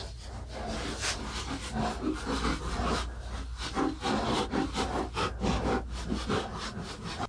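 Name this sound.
filler spreader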